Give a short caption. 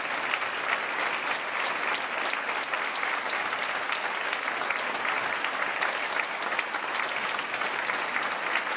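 A large audience applauding steadily, dense clapping with no break.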